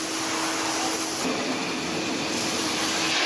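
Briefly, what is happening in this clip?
Steady hiss and crackle of MIG welding on a steel frame.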